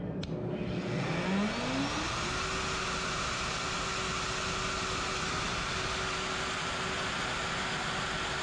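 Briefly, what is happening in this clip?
Router on a slab-flattening sled, fitted with a wide surfacing bit, starting up.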